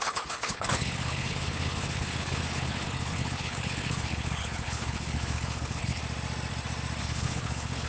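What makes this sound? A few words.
lawn mower engine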